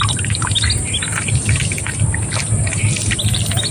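Lesser whistling duck ducklings peeping: many short, high chirps in quick succession, over a steady high-pitched hiss.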